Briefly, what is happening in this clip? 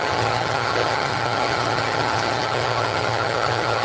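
Homemade wood lathe running, its single-phase electric motor humming steadily, while a turning chisel cuts the spinning wooden workpiece and later a flat rasp is held against it. The result is continuous scraping and rasping of wood.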